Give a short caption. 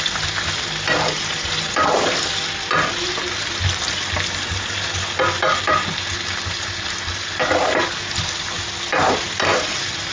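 Sliced onion, carrots, mushrooms and bamboo shoots sizzling in hot oil in a pan while a wooden spoon stirs them, with repeated irregular scrapes and knocks of the spoon against the pan over the steady sizzle.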